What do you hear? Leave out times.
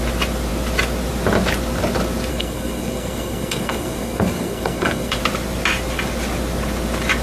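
Hands packing rice-paper spring rolls into a plastic bento box: light, irregular clicks and taps of plastic and food being set in place.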